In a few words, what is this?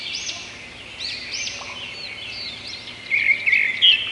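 bird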